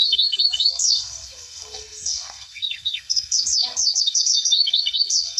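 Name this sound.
white-eye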